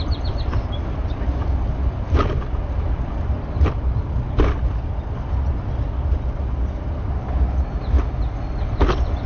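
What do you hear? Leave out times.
Wind buffeting the microphone of a bicycle-mounted action camera, with steady rumbling tyre and road noise from a bicycle riding a paved path.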